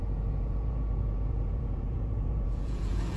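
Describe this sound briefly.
Steady low rumble of an idling vehicle.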